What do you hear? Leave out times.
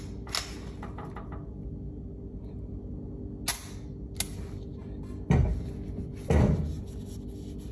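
Handling noise from a hard plastic pistol case being opened and a Tanfoglio Stock II pistol being lifted out and handled on a cloth-covered table: scattered clicks, knocks and rattles with a few louder knocks, over a steady low hum.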